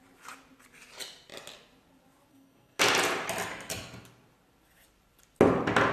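Black vinyl electrical tape being pulled off the roll in long rips, one about three seconds in and two more near the end, with soft rustling of hands handling tape and wires before them.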